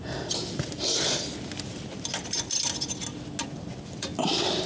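Light metallic clinks and taps of slip-on exhaust parts and hardware being handled during fitting, with two short hissing sounds, one about a second in and one near the end.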